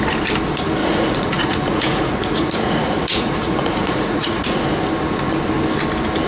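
Small plastic clicks and taps as hands work the head piece onto a Mastermind Creations Felisaber transforming-robot figure, with a few sharper clicks around the middle.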